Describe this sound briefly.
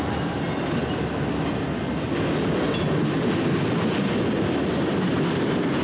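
Freight cars (gondolas and hoppers) of a freight train rolling steadily through a grade crossing: continuous wheel rumble with clickety-clack over the rail joints.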